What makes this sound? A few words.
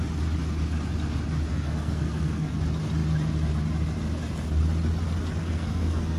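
harvester engine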